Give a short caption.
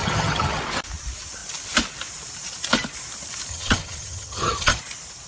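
Steel blade of a folding camping shovel scraping and knocking against rock.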